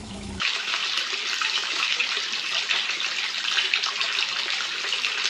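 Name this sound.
running water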